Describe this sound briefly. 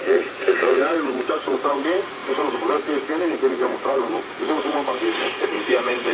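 An AM radio broadcast voice played by a homemade one-chip TA7642 AM radio, sounding thin with no bass.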